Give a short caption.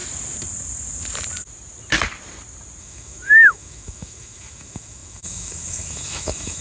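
A Browning Micro Midas compound bow shooting field-tipped arrows, heard as a series of sharp cracks spaced irregularly. A steady high insect drone runs underneath and breaks off at each edit.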